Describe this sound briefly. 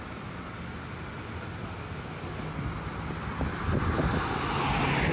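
Road traffic passing on a busy street, a steady hum of engines and tyres.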